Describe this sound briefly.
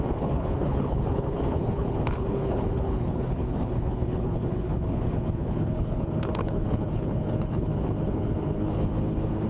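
Motorcycle engine running at road speed, with wind noise over the microphone.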